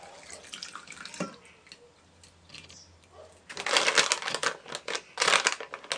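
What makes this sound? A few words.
plastic bag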